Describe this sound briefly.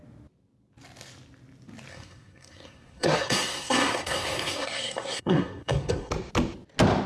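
A run of kitchen sounds: a knife striking and chopping on a wooden cutting board, thunks, and clinks of dishes and cookware, with a few stretches of steady noise between them.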